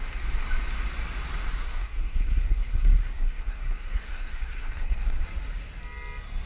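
Wind buffeting a helmet-mounted action camera's microphone while cycling, with voices of the surrounding riders and onlookers. A short pitched toot sounds about six seconds in.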